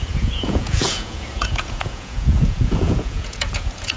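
Handling and movement noise as she walks with the phone: rustling and a few sharp clicks over an uneven low outdoor rumble.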